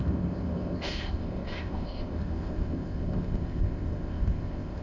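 Steady low rumble inside the cabin of a Boeing 737-800, its CFM56 engines running low while it rolls slowly on the ground. Two short hissy noises come about a second and two seconds in.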